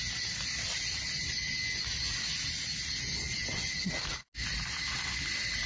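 Steady high-pitched hiss of forest insects, with faint rustling and small clicks from dry leaves and twigs as mushrooms are picked from the leaf litter; the sound drops out briefly about four seconds in.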